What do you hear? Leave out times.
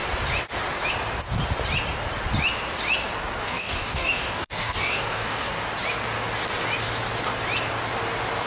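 Small songbirds calling outdoors.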